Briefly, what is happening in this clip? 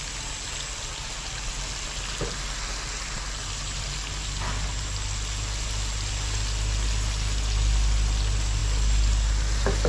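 Fish frying in hot oil, a steady sizzle with a few light clicks along the way.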